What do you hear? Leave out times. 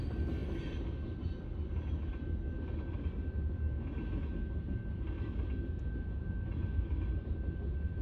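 Freight train cars rolling past, a steady rumble with clickety-clack of the wheels over the rail joints.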